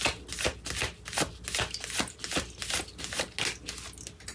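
A deck of tarot cards being shuffled by hand: a run of soft, irregular card flicks and taps, several a second, dying away near the end.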